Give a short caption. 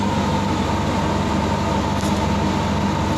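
A steady machine hum with fixed low tones fills the room.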